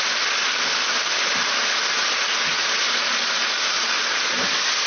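Beef pieces in masala sizzling in a nonstick frying pan as the last of the cooking liquid dries off: a steady hiss. A wooden spatula turns the pieces now and then.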